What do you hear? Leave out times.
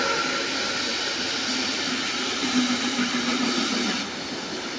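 Freight train passing through at speed.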